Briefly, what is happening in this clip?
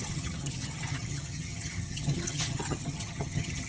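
Tap water running into a steel sink while snake meat is rinsed by hand.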